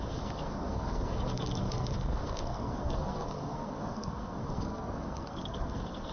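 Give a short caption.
European greenfinches and sparrows feeding at close range on sunflower seeds and husks, giving scattered sharp clicks and taps as they peck and crack seeds, with a couple of short chirping trills. A steady low rumble runs underneath.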